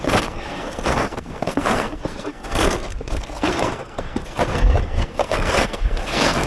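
Footsteps crunching in snow at a walking pace, about one step a second.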